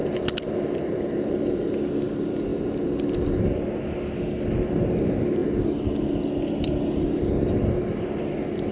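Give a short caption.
An engine running steadily with a low hum, under scraping, rubbing and clicks of climbing gear against the bark.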